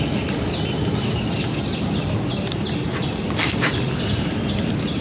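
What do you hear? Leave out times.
Outdoor ambience.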